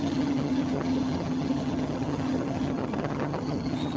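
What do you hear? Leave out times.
Running noise of a suburban electric train heard from inside the carriage while under way, with a constant low hum throughout.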